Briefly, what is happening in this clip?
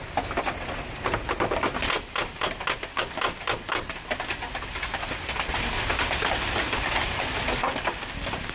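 Metal clicks and clinks of a spanner working the caliper mounting bolts on a Bajaj Pulsar's front disc brake as the caliper is unbolted.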